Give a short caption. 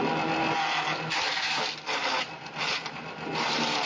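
Small grass chaff cutter running steadily, with three louder rushes of chopping as handfuls of grass are fed through the blades.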